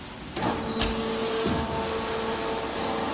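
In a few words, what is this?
feed mixer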